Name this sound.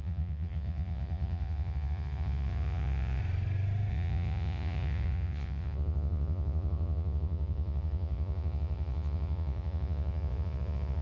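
motorcycle engine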